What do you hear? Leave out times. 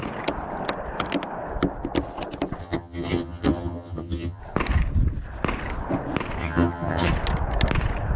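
Irregular metallic clicks of .308 cartridges being pressed one at a time into a Savage Axis rifle's detachable box magazine, brass clicking against brass and the magazine lips.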